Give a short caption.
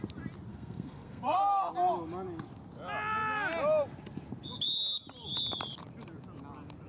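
Players shouting during a flag football play.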